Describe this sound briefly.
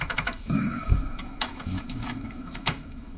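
Plastic keycaps being handled and pressed onto the key switch stems of a TRS-80 Model 4 keyboard: a series of clicks and taps.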